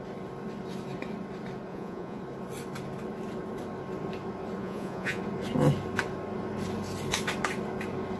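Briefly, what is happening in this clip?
Spice containers being handled by hand: an irregular string of sharp clicks and taps from caps and lids opening and closing and bottles knocking.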